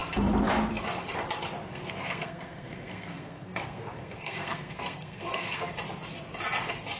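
Steel ladle stirring and scraping in a stainless steel kadhai of sugar and water heating into syrup, with irregular metal-on-metal clinks and scrapes.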